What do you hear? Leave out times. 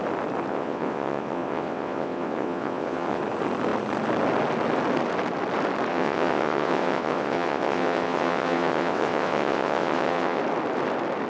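Wind rushing over the handlebar-mounted camera's microphone, mixed with the running of a Buell XB9SX's air-cooled V-twin engine, on the move.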